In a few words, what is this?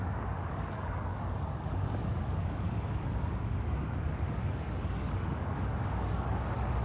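vehicle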